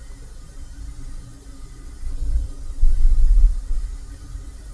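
Room tone: a faint steady hiss with a low rumble that swells for about a second and a half in the middle.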